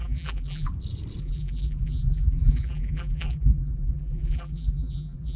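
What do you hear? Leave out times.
Small birds chirping, many short high notes repeated throughout.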